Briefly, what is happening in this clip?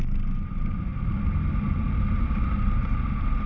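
Motorcycle riding downhill through bends: a steady low rumble of engine and wind on the mounted camera, with the engine note gliding gently up and down.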